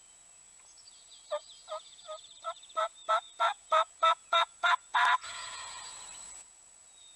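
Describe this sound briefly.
Wild turkey yelps in two runs of about a dozen evenly spaced notes.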